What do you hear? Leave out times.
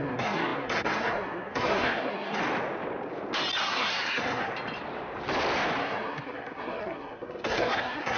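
Heavy gunfire: many rifles and pistols firing at once, shots overlapping almost without a break.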